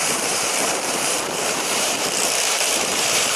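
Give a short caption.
Steady rush of wind and road noise on a camera mounted on the bonnet of a moving car.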